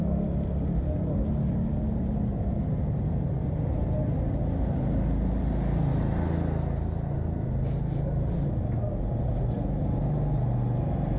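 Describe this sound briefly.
Motor vehicle engines running, a steady low rumble with a slowly shifting engine note.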